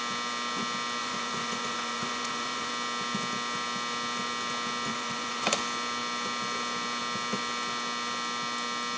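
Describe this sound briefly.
Steady electrical hum of a power inverter, several pitches held together.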